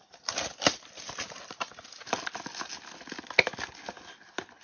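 Clear plastic shrink wrap being torn and crumpled by hand off a trading-card blaster box: irregular crinkling and crackling, with sharper crackles about a second in and again a little past three and a half seconds.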